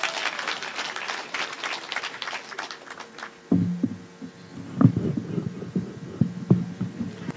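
Audience clapping for about four seconds. Then a stand microphone is handled and adjusted: irregular knocks and thumps come through the PA over a steady hum that starts suddenly.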